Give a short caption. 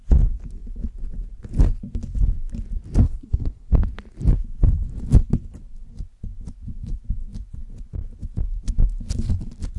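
Close-mic rubbing and scratching right on the microphone, heavy with low rumble: irregular crackles and thumps from fingers on the mesh grille.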